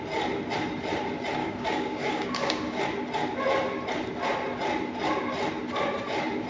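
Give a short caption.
A steady mechanical whirring hum from a small motor.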